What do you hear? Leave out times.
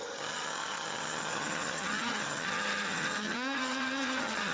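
Husqvarna two-stroke chainsaw running and bucking a log, its engine pitch sagging and recovering as the chain cuts, in two stretches of cutting with a short lull between.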